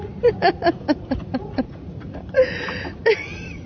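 A person laughing in a quick run of short bursts, then a longer, breathier laugh about two and a half seconds in.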